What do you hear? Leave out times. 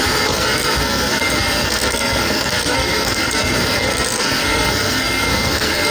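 Electric hand mixer running steadily, beating butter and sugar for cookie dough.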